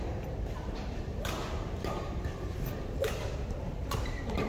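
A doubles rally of racket strikes: about five sharp hits, irregularly spaced half a second to a second apart, ringing in a large hall.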